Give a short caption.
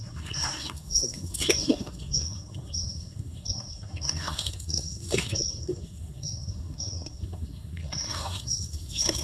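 A hand paddle swishing and splashing through canal water in irregular strokes from a small wooden boat.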